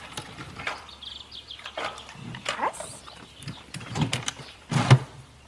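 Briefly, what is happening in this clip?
Irregular knocks and rattles.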